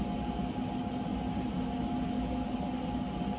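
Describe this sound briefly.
Steady machine hum with a few constant tones, like an electric fan or motor running.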